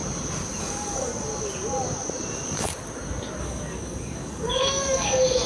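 Steady high-pitched insect chirring, with faint voices talking, a single sharp click about two and a half seconds in, and the voices growing louder near the end.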